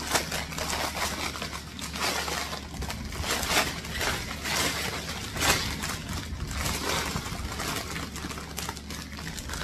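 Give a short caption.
Clear plastic packaging crinkling and rustling in irregular bursts as it is handled and opened to unwrap a set of fabric bangles.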